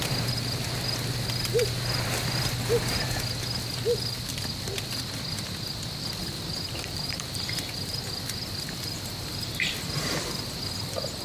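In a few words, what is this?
cricket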